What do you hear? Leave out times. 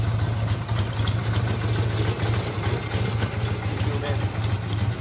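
1959 Harley-Davidson FLH Panhead's 74 cubic inch V-twin kick-started, catching at once with a loud, lumpy rumble.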